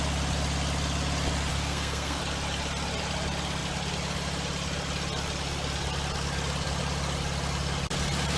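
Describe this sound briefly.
Air-cooled flat-four engine of a VW Beetle 1303 idling steadily.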